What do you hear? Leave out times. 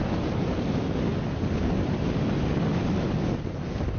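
Wind buffeting the microphone over the rush of choppy water around a sailboat under way.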